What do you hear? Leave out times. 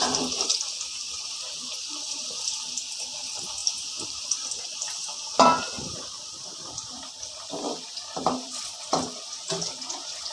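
Elephant foot yam slices frying in hot oil in an aluminium kadai, a steady sizzling hiss, with scattered clinks and scrapes of a steel slotted spoon against the pan and a steel colander as the golden-brown pieces are lifted out.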